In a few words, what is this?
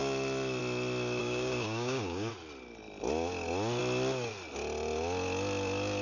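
post hole digger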